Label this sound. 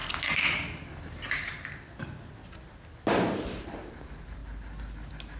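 handling noise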